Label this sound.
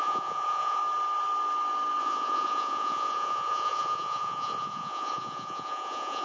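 motor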